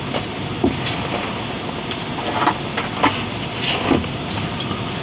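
A few faint taps and light rustling from hardcover books being handled, set down and picked up on a table.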